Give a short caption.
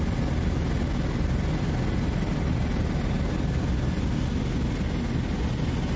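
Helicopter engine and rotor noise, a steady loud drone heard from on board the aircraft.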